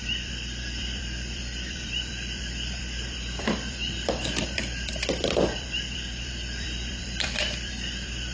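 Light clicks and taps of makeup being handled, scattered through the middle, with a louder click near the end. Underneath runs a steady low hum and faint high chirps repeating at a steady pace.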